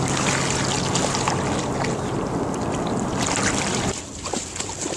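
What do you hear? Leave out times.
Stand-up paddle strokes splashing now and then over water lapping against a paddleboard, with a steady low hum underneath for most of the time.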